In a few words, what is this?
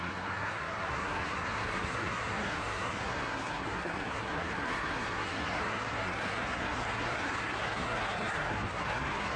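city ambience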